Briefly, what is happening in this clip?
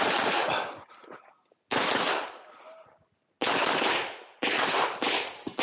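Semi-automatic pistol fired rapidly at close range, mostly in quick pairs of shots, each a sharp crack with a short echoing tail.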